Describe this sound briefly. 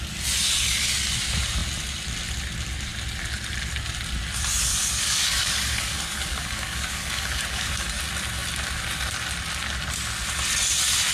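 Batter-coated perilla leaves sizzling as they fry in oil in a frying pan.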